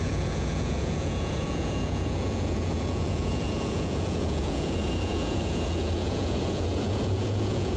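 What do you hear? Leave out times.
Alsthom diesel locomotive working under power as it hauls a freight train toward the listener: a steady low drone.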